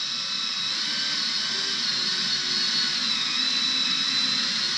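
Cordless drill spinning a pointed milling bit that routes out open air bubbles in partly cured epoxy resin that is still relatively soft. The drill gives a steady high-pitched whine.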